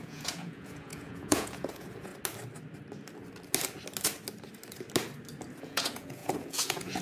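Scattered sharp clicks and clanks, about eight at uneven intervals, of hand tools and packaging being handled, including cutters snipping the plastic strapping around a long cardboard box.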